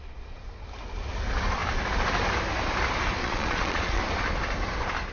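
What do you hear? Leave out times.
A Hitachi Class 802 express multiple unit passing at speed.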